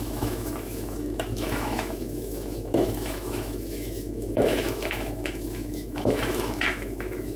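Wooden spoon stirring soft yeast dough with raisins in a large metal basin, the spoon knocking against the basin four times, loudest about halfway through.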